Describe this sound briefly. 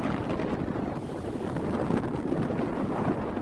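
Hurricane storm surge: floodwater rushing and breaking in waves through a street, with strong wind buffeting the microphone. A loud, steady rush of noise throughout.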